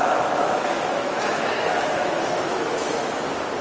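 Echoing ambience of an underground metro concourse: a steady wash of distant, indistinct voices.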